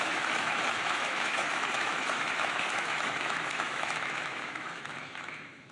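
Audience applauding in a large hall: a dense, steady clatter of many hands clapping, thinning and dying away over the last two seconds.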